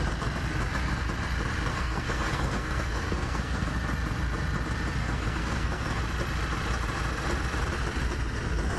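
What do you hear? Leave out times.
Yamaha LS2000 jet boat's two-stroke 1200 engines idling on the trailer on a flush hose, out of the water.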